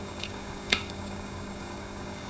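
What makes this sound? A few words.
cheese shaker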